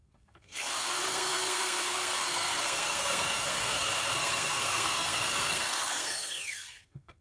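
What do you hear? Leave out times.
Power drill with a 20 mm spade bit boring holes through birch plywood.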